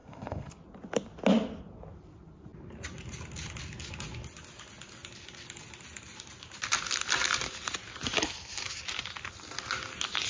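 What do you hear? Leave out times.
Kitchen food-preparation handling sounds: crinkling and tearing with scattered sharp knocks.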